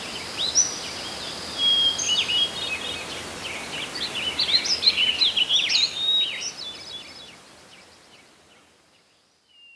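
Several birds chirping and singing over a faint outdoor hiss. The calls are busiest about halfway through, then everything fades out to silence near the end.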